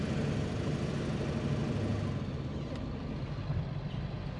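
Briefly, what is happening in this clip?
Ford 7.3 Powerstroke V8 turbodiesel running steadily, heard from inside the truck's cab.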